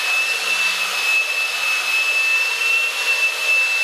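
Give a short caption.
Skil handheld belt sander running steadily on a flat wooden sign face, its belt rasping along the grain under a steady high whine that wavers slightly as it is pushed back and forth. This is the coarse stock-removal pass that comes before finishing with an 80-grit belt.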